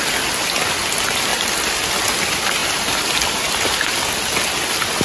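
Steady rain falling, a continuous hiss with many scattered sharper ticks of individual drops striking.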